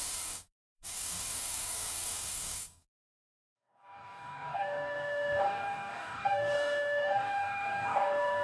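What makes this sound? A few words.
level crossing alarm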